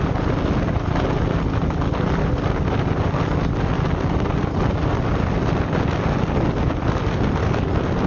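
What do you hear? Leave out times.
ATV engine running steadily while the quad rides along a dirt trail, heard close from a camera mounted on the machine, with wind noise on the microphone.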